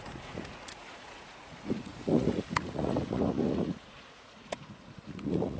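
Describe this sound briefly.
Wind buffeting the phone's microphone in uneven gusts, with a few sharp clicks.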